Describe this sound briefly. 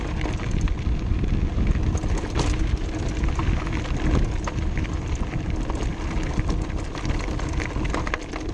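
Mountain bike rolling fast down a loose gravel track: tyres crunching over stones and the bike rattling, with wind rushing over the microphone.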